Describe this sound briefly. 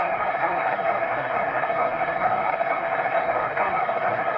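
Onboard sound system of a three-rail model SD40-2 diesel locomotive playing its diesel engine running sound through the model's small speaker, steady and quite loud.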